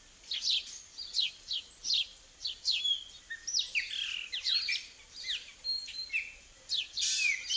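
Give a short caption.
Several songbirds chirping and calling.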